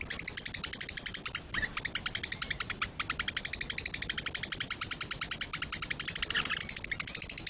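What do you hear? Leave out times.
Small birds chirping and calling.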